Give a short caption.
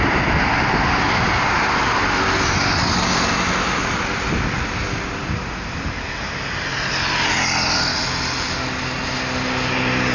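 Road traffic on a multi-lane highway.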